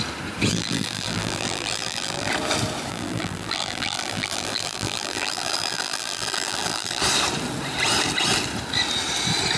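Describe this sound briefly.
Ofna Hong Nor Nexx 8 electric RC buggy with a Hobbywing 2250kv brushless motor: a high-pitched motor whine that rises and falls in pitch as the throttle is worked, over tyre noise on dirt. Now and then there is a sharp knock.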